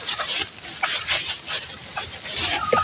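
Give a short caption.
Bantam chickens pecking feed off a concrete floor, their beaks making many quick, irregular taps, with short clucks now and then.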